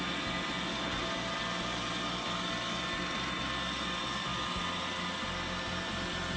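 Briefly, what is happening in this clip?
iRobot Roomba 960 robot vacuum running, a steady whirring motor whine with several high tones, as it drives back to its charging dock after being sent home.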